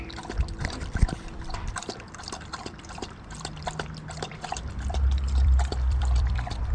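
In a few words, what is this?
dog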